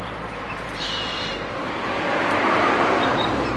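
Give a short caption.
A distant engine drone.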